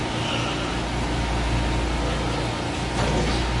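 Steady low mechanical hum of a running machine, with a faint even hiss above it.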